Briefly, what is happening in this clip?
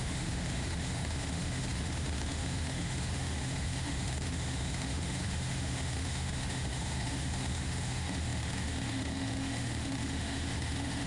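Chevrolet ZZ4 small-block V8 of an aluminium-hull race boat running hard under way.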